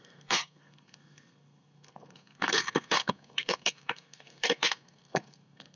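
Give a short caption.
Thin plastic water bottle crackling and popping in irregular sharp clicks as it crumples in on itself while being sucked from.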